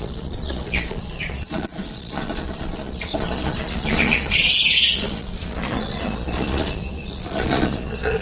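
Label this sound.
lovebird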